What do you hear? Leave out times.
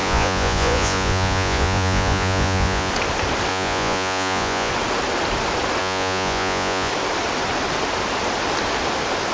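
Steady rushing of flowing river water.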